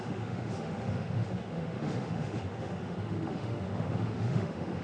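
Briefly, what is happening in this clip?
Steady low rumble of a passenger ferry underway, heard from on board, with a faint steady hum above it.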